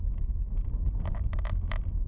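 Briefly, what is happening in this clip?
Car driving on a dirt road, heard from inside the cabin: a steady low rumble of tyres and engine with small rattles and knocks.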